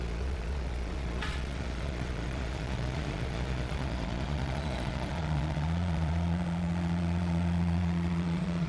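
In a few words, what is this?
truck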